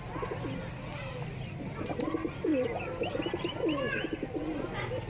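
Several domestic pigeons cooing, their low coos overlapping, growing busier from about two seconds in.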